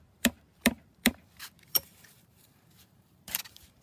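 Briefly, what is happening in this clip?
A hammer tapping a steel punch against the metal outer casing of an old axle knuckle seal.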